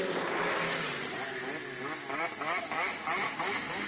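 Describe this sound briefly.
Snowmobile engine held at high, steady revs.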